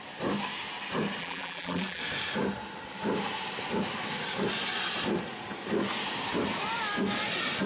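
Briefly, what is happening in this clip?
Ivatt Class 2MT steam locomotive hissing at a stand.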